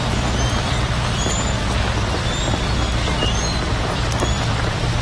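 Wood campfire burning in a fire pit, crackling with many small irregular pops over a steady low rumble.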